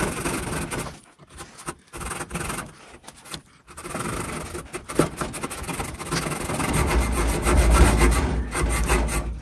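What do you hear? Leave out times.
Folding saw blade of a Mikov Praktik pocket knife rasping back and forth through a fresh branch clamped in a vise, in runs of strokes broken by several short pauses. The blade is one the owner found dull and prone to jamming in the cut.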